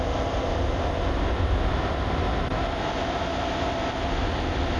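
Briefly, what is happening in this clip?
Steady rushing background noise on a video-link audio feed, with no speech.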